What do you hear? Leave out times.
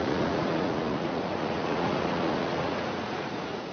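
Gentle surf washing onto a sandy beach.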